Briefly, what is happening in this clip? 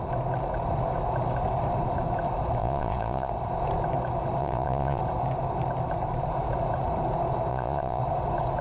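Wind rushing over a handlebar-mounted action camera's microphone as a bicycle rides along a paved road, with steady tyre and road noise. Frequent sharp clicks and knocks from the bike and mount over the road surface run through it.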